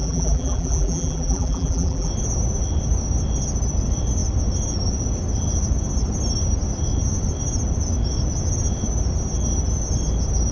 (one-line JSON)
{"title": "Zhongxing Rd., Guanyin Dist., Taoyuan City - Insects sound", "date": "2017-09-20 23:35:00", "description": "Late night street, Grass, Insects, Zoom H2n MS+XY", "latitude": "25.04", "longitude": "121.08", "altitude": "12", "timezone": "Asia/Taipei"}